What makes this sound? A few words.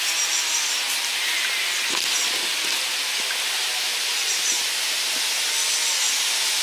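forest ambience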